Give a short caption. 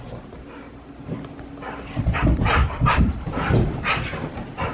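Siberian huskies playing.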